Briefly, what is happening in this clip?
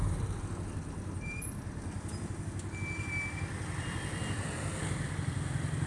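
Small engine of a motorcycle rickshaw running while riding along a street.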